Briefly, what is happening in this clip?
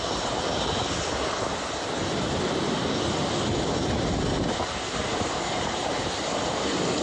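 Boeing 737-400's CFM56 jet engines running at taxi power as the airliner taxis.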